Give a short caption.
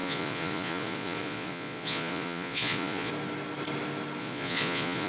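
Irregular clicks of a computer mouse and keyboard, some in quick pairs, over a steady faint hum.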